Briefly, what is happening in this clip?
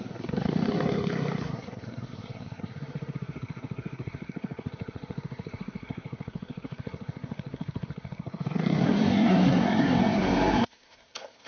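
125cc motorcycle engine revving up and down again and again, with short stretches of low, pulsing running between the bursts of throttle, as the bike works along a muddy trail with poor traction.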